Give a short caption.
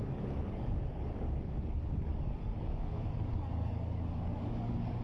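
Volvo B7R Low Entry city bus, its diesel engine running loudly with a low, steady rumble whose pitch drops and rises a few times.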